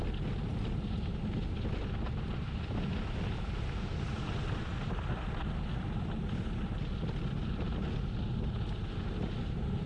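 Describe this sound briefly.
Steady wind rumble on the microphone of a camera riding along on a bicycle, with a fainter hiss of motion and tyre noise above it.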